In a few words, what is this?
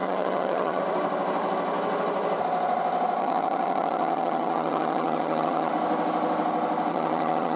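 power tool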